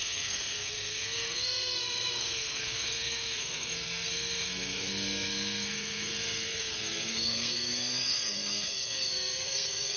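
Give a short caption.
Electric angle grinder running continuously, its high whine sagging and recovering in pitch as the disc bites into the edge of a fibreglass mould.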